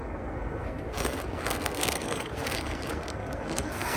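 Heavy canvas tent fabric rustling and crinkling as it is pulled and spread out on the ground, in irregular scrapes starting about a second in and growing louder near the end.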